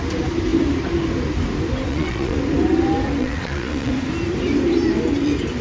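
Homing pigeons cooing, low coos overlapping one another without a break.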